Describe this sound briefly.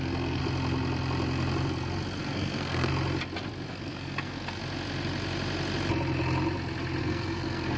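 JCB 3DX backhoe loader's diesel engine running steadily, its note shifting up and down several times under the load of the hydraulics as the bucket and backhoe arm lever the machine out of the field.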